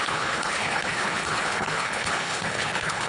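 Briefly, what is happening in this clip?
Audience applauding, a dense even clapping.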